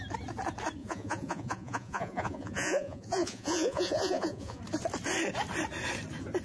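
Hearty laughter from an elderly woman and a man, broken into many short laughs.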